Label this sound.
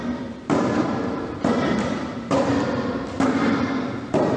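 beat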